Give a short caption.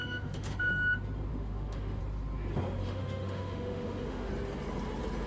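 Komatsu D65PX-15 bulldozer's diesel engine running.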